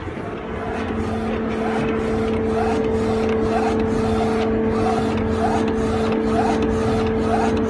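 UV flatbed printer running as it prints onto a wooden board. A steady hum is joined by a second, lower tone about half a second in, under a quick, regular mechanical rhythm of about three strokes a second from the print-head carriage moving back and forth.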